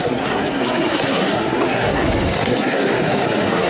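Small stream's water rushing steadily, with a few faint ticks about two and a half seconds in.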